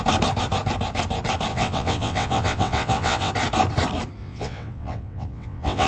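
Sandpaper wrapped on a cork sanding block rubbed in quick, even back-and-forth strokes along the resin-filled edge of a windsurf fin. It is coarse 180-grit work, roughing the fin's outline back into shape. The strokes stop for a moment about four seconds in, then start again near the end.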